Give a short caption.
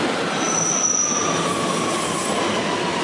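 London Underground 1992 Stock Central line train running into the platform, its whine falling steadily in pitch as it slows.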